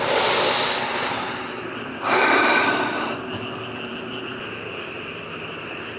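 A man's two long breathy exhales, the first right at the start and a shorter one about two seconds in: sighs of disappointment after a missed bite.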